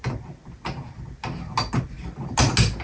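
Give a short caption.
Irregular small clicks, knocks and taps of hands fitting parts onto a shower valve in the wall, with clusters of handling noise and no steady tone.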